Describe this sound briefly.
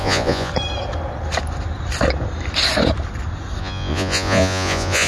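A Weimaraner sniffing hard with its nose down in snow-covered dead leaves, scenting for small animals: an irregular series of short, sharp sniffs mixed with leaf rustles.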